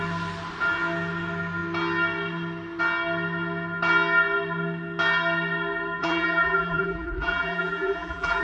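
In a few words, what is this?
church bell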